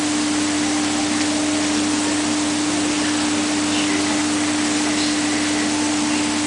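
A steady, mid-pitched hum on one unchanging tone over a faint hiss.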